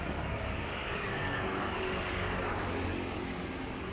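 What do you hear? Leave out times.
Street traffic: motor vehicles running and passing along the road.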